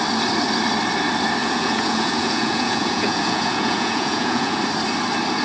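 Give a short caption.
LMS 4-6-2 steam locomotive No. 6233 Duchess of Sutherland standing still, with a steady hiss of escaping steam.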